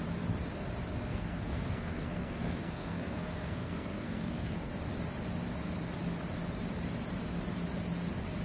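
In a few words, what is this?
insects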